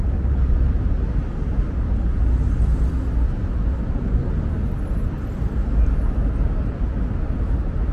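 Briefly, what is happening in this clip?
Steady city road traffic noise, with passing cars making a continuous low rumble.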